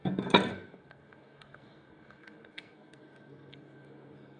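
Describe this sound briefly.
Kitchen work sounds.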